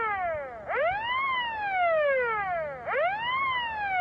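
Blast-site siren sounding the all clear after a controlled rock blast: a whooping wail that rises quickly and falls away slowly, repeating about every two seconds.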